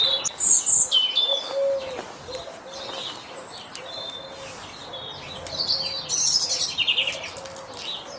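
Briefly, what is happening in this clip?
Garden birdsong: several small birds chirping and singing in short, overlapping phrases, louder in patches.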